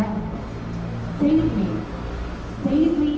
London Derry Street - Extinction Rebellion demonstration
Extinction Rebellion demonstration: Requiem for a Dead Planet “Newspapers – Tell the Truth”
In London – outside Northcliffe House, Derry Street, which is where the Independent, The Daily Mail, The Mail on Sunday, London Live, the Evening Standard and the Metro are all based.
Greater London, England, UK, 19 July 2019